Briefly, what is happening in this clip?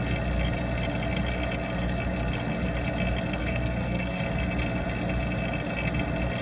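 Steady mechanical hum of the pond's water pump, heard underwater, holding several steady tones without a break.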